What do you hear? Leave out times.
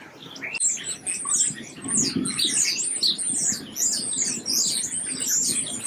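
Many small birds chirping and twittering in quick, overlapping calls.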